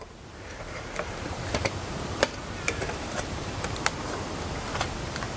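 Scattered light clicks and taps from plastic brush-cutter guard parts and a metal cutting blade being handled over cardboard packaging, irregularly spaced, over a steady background hiss.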